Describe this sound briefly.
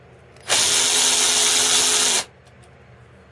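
Electric ratchet spinning a bolt out in two short runs.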